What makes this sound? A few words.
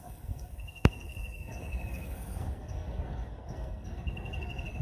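bird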